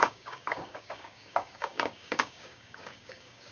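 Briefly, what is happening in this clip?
A run of sharp plastic clicks and taps as a small plastic food container is handled over a clay mortar.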